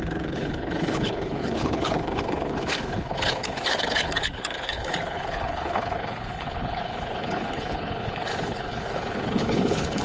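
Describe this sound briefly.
A steady motor hum over a haze of wind noise.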